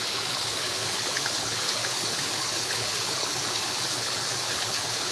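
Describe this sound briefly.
Water running and splashing steadily over the rocks of a man-made stone waterfall and stream into a pool.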